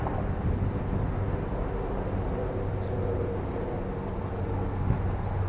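Steady outdoor noise of strong wind mixed with the hum of road traffic.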